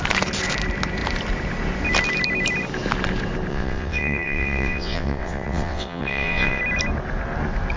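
Mobile phone ringing: a trilling ringtone, three rings about two seconds apart.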